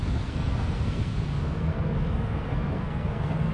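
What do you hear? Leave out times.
Wind buffeting the microphone of an action camera riding on a moving electric bike, over a steady low road rumble.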